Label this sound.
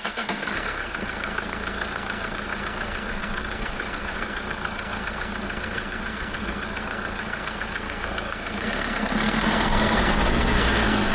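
level crossing traffic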